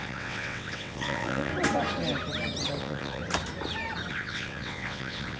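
Canada goose goslings peeping: many short, high chirps overlapping from several chicks at once, with two sharp clicks about two and three and a half seconds in.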